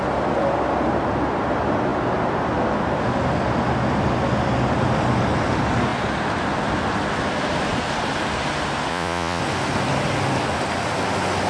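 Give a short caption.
U-Haul box truck on a GMC cutaway van driving along a wet road toward the listener.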